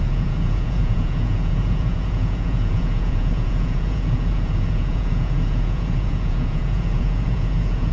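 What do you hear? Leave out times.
Steady low rumble of an idling engine, holding level with no change in pitch.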